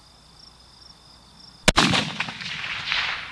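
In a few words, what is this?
rifle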